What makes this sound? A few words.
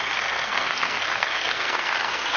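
crowd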